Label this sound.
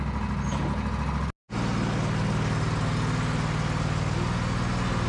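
lawn mower engine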